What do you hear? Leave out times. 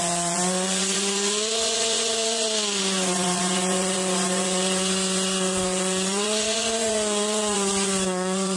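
Chainsaw in a Granberg chainsaw mill ripping a cedar log lengthwise.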